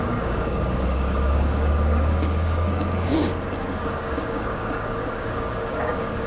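Motorcycle being refuelled from a fuel-station dispenser: a steady pump hum, with a low vehicle rumble that swells and then fades over the first four seconds. A short hiss comes about three and a half seconds in.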